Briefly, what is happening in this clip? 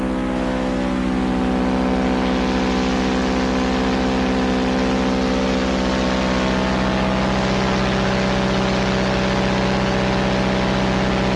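Homemade light aircraft's piston engine running steadily with the propeller turning.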